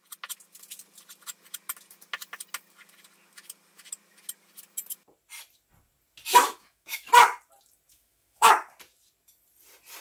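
A knife taps lightly on a plastic cutting board as chicken giblets are chopped fine. In the second half a dog barks three times, short and loud.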